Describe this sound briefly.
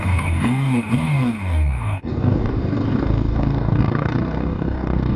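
Crosskart engine heard from the inboard camera, revving hard and dropping back again and again through gear changes.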